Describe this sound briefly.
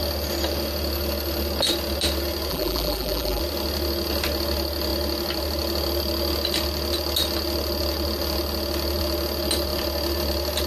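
Mini milling machine's motor running with a steady hum, and a few sharp clicks as the table is cranked over to the next drilling position.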